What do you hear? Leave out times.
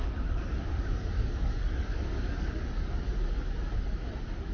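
Wind rumbling and buffeting on the microphone, over a steady wash of surf breaking on the rock shelf.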